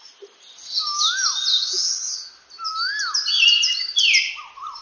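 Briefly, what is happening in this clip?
Birds singing, with many quick high chirps and twitters throughout.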